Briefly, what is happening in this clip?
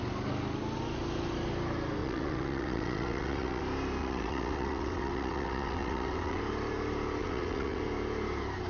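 ATV engine running while being ridden, its pitch rising and falling repeatedly with the throttle.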